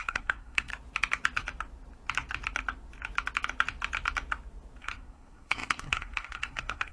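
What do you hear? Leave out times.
Typing on a Drop ALT low-profile mechanical keyboard with lubed and filmed Drop Halo Clear tactile switches and MT3 keycaps: fast runs of keystrokes broken by several short pauses. There is no spring ping, the stock springs having been swapped for 65 g ones.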